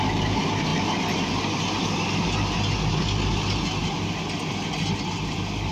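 Mahindra 595 DI Turbo tractor's turbocharged diesel engine running steadily under load, driving a KSA straw reaper. The reaper's cutting and threshing drum and blower add a steady rushing whirr as chopped straw is blown into the trailer.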